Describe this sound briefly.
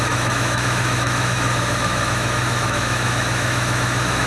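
Ford 289 V8 idling steadily, a low even hum, on its first run after sitting 20 years and a top-end rebuild, with the timing and carburettor not yet adjusted.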